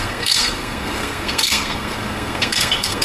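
Ratchet wrench tightening the brake caliper bolts, clicking in a series of short, irregular bursts as it is swung back and forth.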